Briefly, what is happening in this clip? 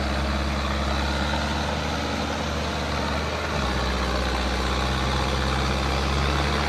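Mahindra Arjun Novo 605 DI tractor's diesel engine working hard while the 4WD tractor is stuck in mud, its note shifting several times.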